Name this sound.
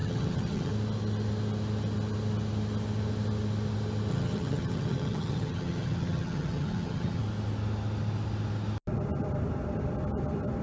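propeller plane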